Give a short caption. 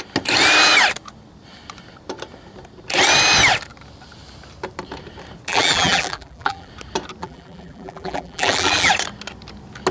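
Handheld power tool spinning lug nuts off a pickup truck's wheel.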